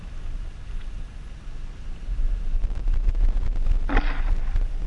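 Low rumble on the action camera's microphone, louder from about two and a half seconds in, with two short hissy bursts near the end.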